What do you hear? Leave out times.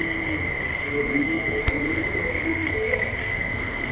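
Steady, unbroken high-pitched trill of crickets.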